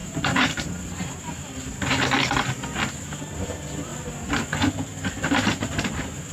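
Small hard objects clinking and rattling in short bursts as they are handled and set in place on a homemade stand, with the longest run of rattling about one and a half seconds in and a few single clicks after.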